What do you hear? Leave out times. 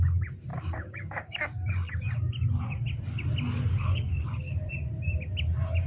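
A brood of ducklings peeping over and over among adult ducks: many short, high calls one after another.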